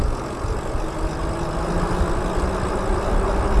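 Wind and tyre rumble from an e-bike being ridden on pavement, with a faint motor whine that rises slightly in pitch from about a second in.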